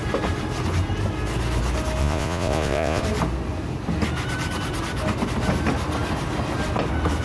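A hand-held sanding pad rubbed in repeated, irregular strokes over the beaver-felt crown of a western hat, a dry scratchy rubbing. A low steady hum sits underneath.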